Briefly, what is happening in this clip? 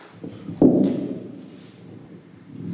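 Handling noise on a live handheld microphone.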